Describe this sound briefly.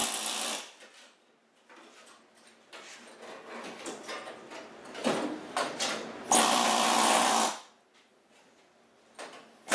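Pneumatic air hammer with a chisel bit cutting through the rusted sheet steel of a 1963 Chevy C10 door bottom.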